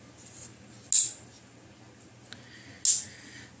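Craftsman slip-joint pocketknife snapping shut on its backspring: two sharp metallic clicks, about a second in and about three seconds in, each with a brief ring. The joints have just been oiled.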